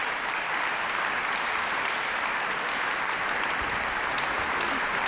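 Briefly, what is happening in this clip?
Audience applauding.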